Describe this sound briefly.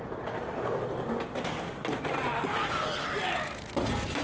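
Skateboard wheels rolling over a concrete sidewalk with a few clicks.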